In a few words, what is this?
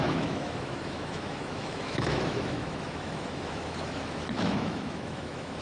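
breakfall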